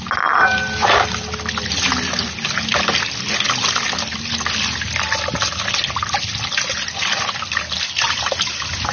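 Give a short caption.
Water sloshing and trickling as pig offal is rubbed with salt and rinsed in a basin, with small knocks from handling.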